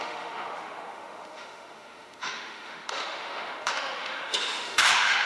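A baseball bat striking a ball in batting practice: one loud, sharp crack near the end. Several fainter knocks come before it, at about one-second intervals over its second half.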